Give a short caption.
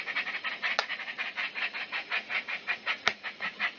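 Recorded steam-locomotive chuffing played through the small speaker of a Bachmann Double Fairlie model's DCC sound decoder, a rapid, even beat of exhausts.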